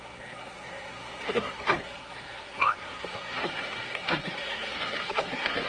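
Car sounds: a steady low hum with a few scattered knocks and clicks, as of a car stopping and its door being opened, and a brief chirp about two and a half seconds in.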